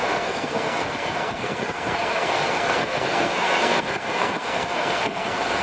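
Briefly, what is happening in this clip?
Passenger train running at speed, heard from an open carriage window: a steady rush of wheel-on-rail rumble and wind, with a steady whine beneath it.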